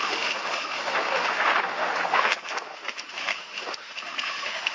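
Cyclocross bike ridden fast over a bumpy grass-and-dirt course, heard from a handlebar-mounted camera: a steady rushing noise with frequent sharp rattles and knocks as the bike and mount jolt over the ground.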